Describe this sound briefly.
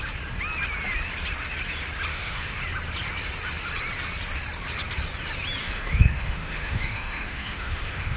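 A flock of common starlings chattering: many overlapping whistles, chirps and squeaks that slide up and down in pitch, over a low background rumble.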